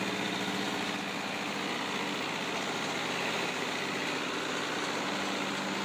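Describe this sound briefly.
Kubota V3800 four-cylinder turbocharged diesel on a 45 kW generator set being started.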